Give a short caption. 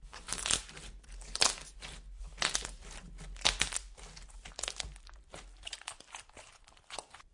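Slime being kneaded and squeezed by hand with crushed makeup powder worked into it, giving sticky clicks and crackling pops.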